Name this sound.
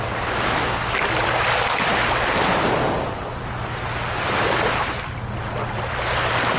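ocean waves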